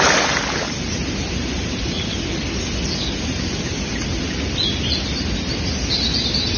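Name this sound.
stream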